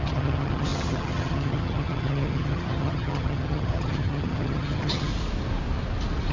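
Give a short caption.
New York City subway train running along the track: a loud, steady rumble with a few short sharp clicks.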